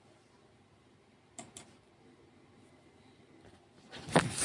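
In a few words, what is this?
computer mouse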